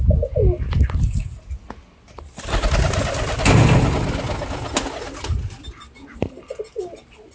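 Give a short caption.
Transylvanian double-crested tumbler pigeons cooing: repeated short, low gliding calls from several birds.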